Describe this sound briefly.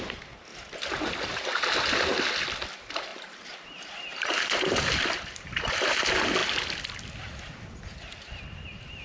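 Water splashing in several bursts from a hooked bass fighting at the surface on rod and reel.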